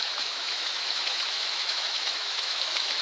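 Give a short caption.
Shallow rocky trout stream running, a steady rushing hiss of water.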